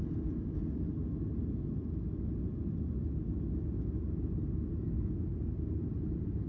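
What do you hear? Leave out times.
Boeing 737-700's CFM56-7B turbofan engines at takeoff thrust, heard from inside the cabin over the wing. They give a loud, steady, deep rumble through the takeoff roll and into the climb-out.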